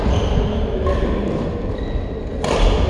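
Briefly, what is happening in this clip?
Badminton rally.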